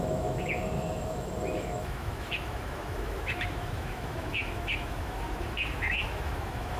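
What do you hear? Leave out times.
Wild birds chirping in woodland.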